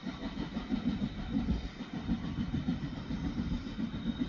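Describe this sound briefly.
Metre-gauge steam locomotive 99 7240-7, a 2-10-2 tank engine, working as it pulls its train away along the track, with a steady rumble of the train on the rails.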